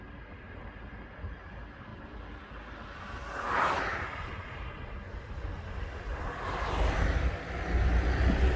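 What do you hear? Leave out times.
Steady road noise of a moving car heard from inside the cabin: engine and tyres running on asphalt.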